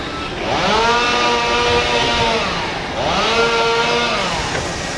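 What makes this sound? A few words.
subway train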